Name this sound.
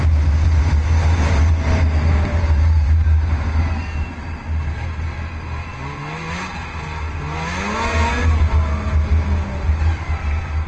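train horn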